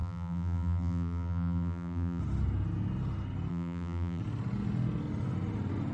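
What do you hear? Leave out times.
Steady low engine drone with a constant hum that rises and falls only slightly.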